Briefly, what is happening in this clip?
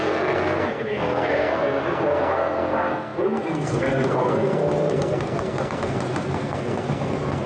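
A pair of twin-cylinder drag motorcycles launching and accelerating hard down the strip, the engine note climbing several times as they shift.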